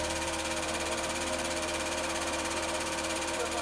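Hydraulic press's pump motor running steadily with an even hum as the ram lowers.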